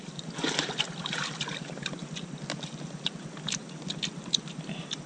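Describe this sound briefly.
Close-up eating sounds from people eating rice and chicken with their hands: chewing, lip smacks and short wet clicks scattered throughout.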